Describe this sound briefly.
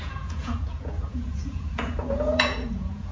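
A metal ladle clinking and scraping against an aluminium soup pot and a ceramic bowl as soup is ladled out.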